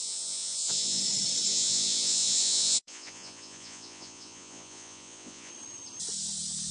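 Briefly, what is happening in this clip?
Steady high-pitched hiss with a few faint clicks, jumping abruptly louder or softer several times.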